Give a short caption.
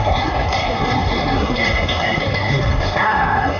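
A runner's footfalls and the jostling of a carried camera while running a road mile on wet pavement. Short shouts from spectators come and go.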